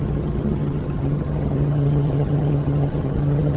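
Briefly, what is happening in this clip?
Tour helicopter in flight.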